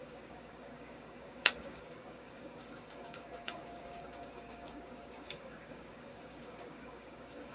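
Small electrical arcs snapping and crackling as the solder-tipped positive lead of a homemade 30-volt power-supply welder is touched to a grounded steel plate. One louder snap comes a little over a second in, then irregular runs of faint ticks, over a faint steady hum.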